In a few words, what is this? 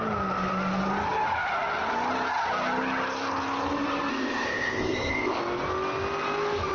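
car drifting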